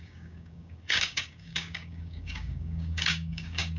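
Sharp clicks and snaps of a handheld stapler being opened and loaded with a fresh strip of staples after running empty: about eight clicks, the loudest about a second in and just past three seconds in.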